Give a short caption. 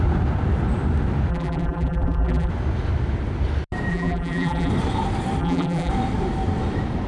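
Street tram running on steel rails set in the pavement, its wheels squealing in thin, steady high tones over a dense rumble.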